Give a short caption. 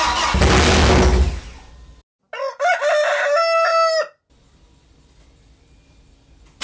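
BMW M42 1.8-litre four-cylinder engine.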